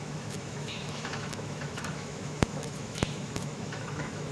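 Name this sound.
spatula stirring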